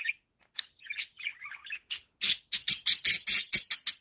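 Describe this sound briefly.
A budgerigar chattering and warbling in short scattered chirps.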